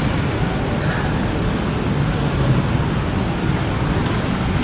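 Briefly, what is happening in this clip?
Steady rushing wind noise on the microphone, a low rumble over faint street ambience.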